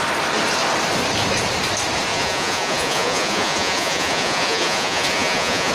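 Steady rain falling: an even hiss with scattered individual drops ticking through it.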